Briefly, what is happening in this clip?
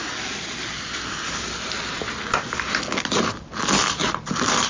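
Green cotton slime, its surface risen into fluffy strands, being pulled apart and pressed by hand: crackling, tearing bursts that come again and again.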